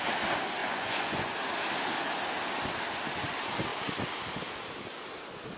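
Sea surf breaking and washing in the shallows, with wind buffeting the microphone. The rush swells just after the start and eases off over the last couple of seconds.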